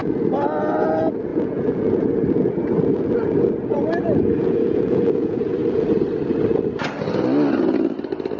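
Dirt bike riding along a bush road, its engine running under a steady, heavy rumble of wind on a moving microphone. A brief voice is heard about half a second in.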